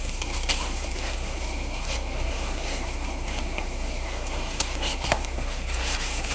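Pork steak sizzling on a charcoal grill, with the coals crackling and a few sharp pops about half a second in and again near the end.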